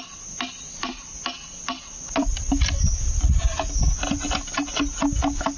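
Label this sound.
machete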